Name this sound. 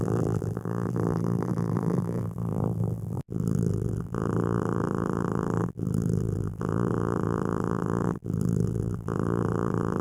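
cat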